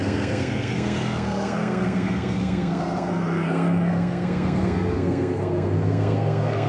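Race trucks' engines running at speed around a dirt oval track: a loud, continuous engine drone whose pitch rises and falls a little as the trucks lap.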